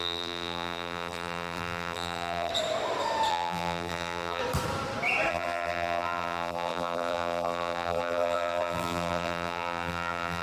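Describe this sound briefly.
Volleyball rallies echoing in a large sports hall: players' shouted calls in bursts.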